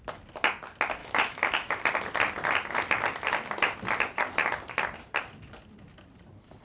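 Small theatre audience applauding, a dense run of many hand claps that dies away about five seconds in.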